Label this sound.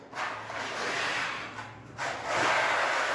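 putty knife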